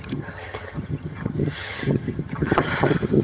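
Footsteps on a dirt farm track with rustling, with a sharp click about two and a half seconds in.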